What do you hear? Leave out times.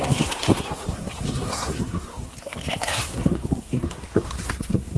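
Kayak paddle strokes: the double-bladed paddle dipping and pulling through calm water on alternate sides, with repeated splashes and drips, over a low wind rumble on the microphone.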